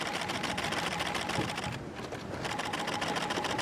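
Camera shutters firing in rapid, continuous bursts: a dense run of clicks that breaks off briefly about two seconds in, then starts again.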